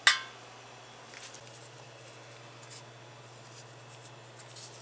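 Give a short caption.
Wooden trdelník spit and its steel rod knocking against the counter and a steel tray while it is handled and dough is wound onto it.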